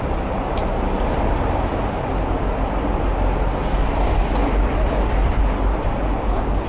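Busy city street ambience: a steady low rumble with the voices of passers-by mixed in, growing a little louder in the second half.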